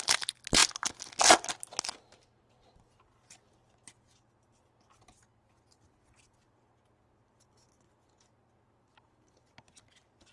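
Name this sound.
card pack wrapper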